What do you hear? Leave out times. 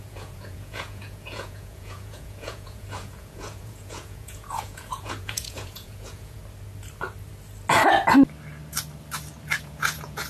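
Close mouth sounds of a person eating catfish adobo by hand: chewing with many small clicks and crunches.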